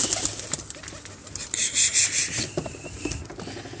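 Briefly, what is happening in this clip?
Domestic pigeons cooing in a loft, with scattered clicks and rustling throughout.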